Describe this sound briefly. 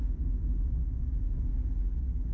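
Steady low road rumble inside a moving car's cabin, engine and tyre noise at an even level as the car drives along.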